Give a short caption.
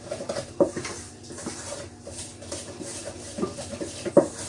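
Wooden spoon beating butter and icing sugar together in a stainless steel mixing bowl to make buttercream icing: quick scraping and knocking strokes against the bowl.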